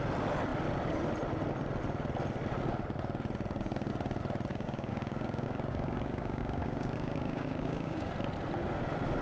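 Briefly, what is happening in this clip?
Small motorcycle engine running steadily while riding, with a low rumble underneath.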